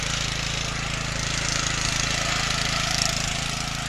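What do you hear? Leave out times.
Honda FJ500 power tiller's single-cylinder four-stroke engine running steadily under load while its rotary tines churn through soil.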